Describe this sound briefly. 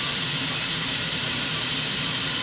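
Mini Kossel Pro delta 3D printer running a print: its stepper motors whir and shift in pitch as the print head moves, over a steady hum with thin high whines.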